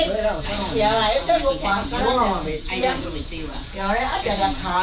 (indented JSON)
{
  "title": "北寮村, Huxi Township - A group of elderly tourists",
  "date": "2014-10-21 15:14:00",
  "description": "A group of elderly tourists",
  "latitude": "23.60",
  "longitude": "119.67",
  "altitude": "7",
  "timezone": "Asia/Taipei"
}